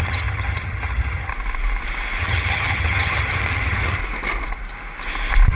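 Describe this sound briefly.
Wind buffeting the rider's camera microphone during a fast mountain-bike descent, mixed with tyre noise on the dry dirt trail. A few sharp knocks and rattles from the bike hitting bumps.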